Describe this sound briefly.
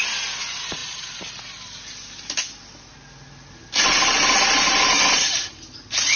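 DCA APB20C corded electric impact wrench hammering on a car's wheel lug nuts to loosen them, in several short trigger bursts.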